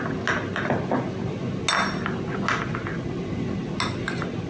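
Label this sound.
spoon stirring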